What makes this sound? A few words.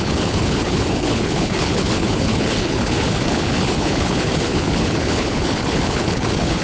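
wind noise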